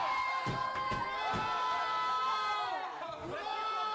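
A group of young men shouting and cheering together, several voices holding long yells at once, with a few dull thumps about a second in.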